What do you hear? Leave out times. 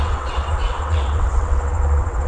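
Woodland ambience: a steady low rumble of wind on the microphone.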